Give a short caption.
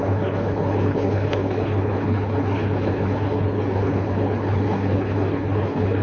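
Steady electric-motor hum.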